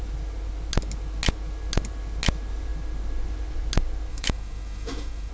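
Six short, sharp clicks from the computer, half a second apart: four in a row, then a pause, then two more. A steady low hum runs underneath.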